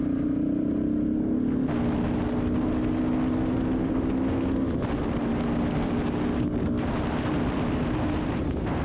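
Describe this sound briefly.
Sport motorcycle engine under way.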